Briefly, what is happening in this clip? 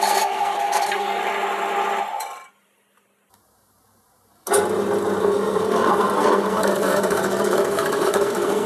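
Drilling machine running, its twist drill cutting into a steel block.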